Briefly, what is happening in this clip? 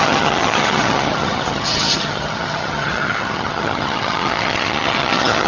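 A steady rushing noise, like wind or distant traffic, that swells and fades slowly.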